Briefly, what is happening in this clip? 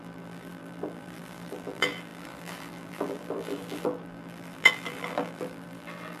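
Kitchen handling sounds over a low steady hum: a metal spatula and blocks of cream cheese knocking on a wooden cutting board and a glass dish.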